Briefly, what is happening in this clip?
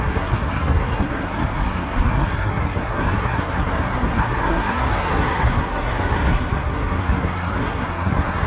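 Road noise of a car driving at highway speed: steady tyre and wind noise, with louder swells as a tractor-trailer and other vehicles go by.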